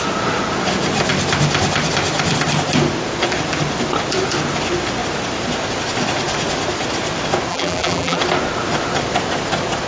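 Small nylon cleaning brush scrubbing the contact pins of a hard drive's circuit board: faint, quick scratchy ticks in clusters, busiest in the first three seconds and again near the end.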